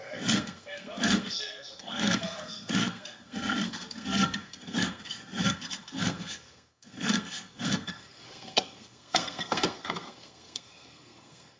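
Small auger bit file stroking steel on steel across the cutting lip of a brace auger bit, sharpening the edge by hand. About fifteen short strokes, a little more than one a second, with a brief pause past halfway, stopping shortly before the end.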